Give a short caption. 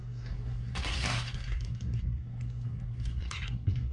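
Small household handling noises.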